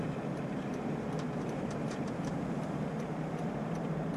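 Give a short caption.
Steady road and engine noise of a car heard from inside the cabin while driving.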